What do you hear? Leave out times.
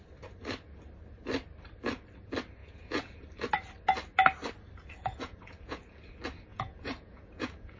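Chewing and mouth sounds of someone eating seaweed soup and rice, made up of many short wet clicks. Now and then a utensil clinks lightly against a bowl.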